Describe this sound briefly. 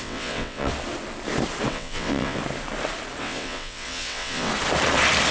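Wet block sponges being squeezed and rinsed.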